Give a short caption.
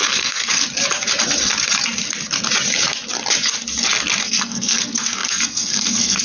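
Origami paper being folded, creased and tucked by hand close to the microphone: continuous rustling and crinkling of paper with many small crackles.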